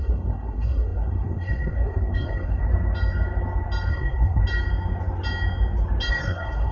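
Commuter rail train moving slowly into a yard: a steady low rumble, with a ringing struck about every three-quarters of a second that grows louder near the end as the train draws closer.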